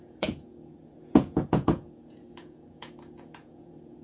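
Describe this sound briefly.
Jar of ground cinnamon being tapped and shaken over a tablespoon measure to work the powder out: a sharp knock.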